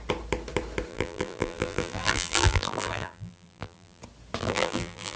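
A large folded paper leaflet being unfolded and handled: crinkling, rustling paper with many small crackles, pausing for about a second a little past halfway.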